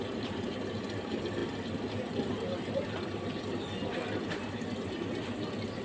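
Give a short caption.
Water vending machine filling a large plastic bottle: a steady stream of water pouring in over a low, even hum.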